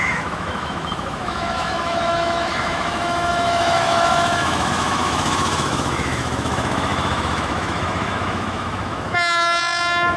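Horn of an approaching WAP-7 electric locomotive: a long, fainter blast of several seconds starting about a second in, then a loud blast about a second long near the end. The train's running noise sounds underneath.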